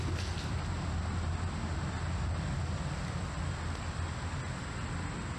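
Steady low rumbling noise with hiss, easing slightly in level.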